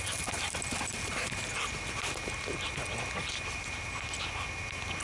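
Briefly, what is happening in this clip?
Two poodles romping and play-wrestling on grass: scattered light ticks and scuffles from their paws and bodies, with some dog breathing.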